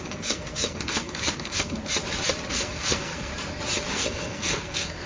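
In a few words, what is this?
spray bottle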